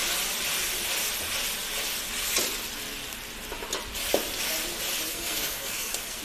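Manchurian sauce sizzling and bubbling in a hot wok while a steel ladle stirs it, with a few light knocks of the ladle against the wok about two and a half to four and a half seconds in.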